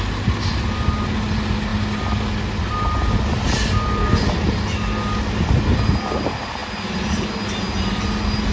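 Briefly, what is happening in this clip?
A diesel fire engine backing up.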